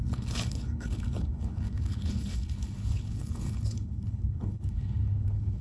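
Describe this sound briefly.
Soft baked milk bread being pulled apart by hand.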